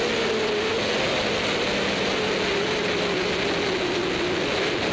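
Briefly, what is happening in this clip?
Motorcycle engine running at road speed under heavy wind and road noise, its pitch sinking and rising again as the rider eases off and opens the throttle through the bends.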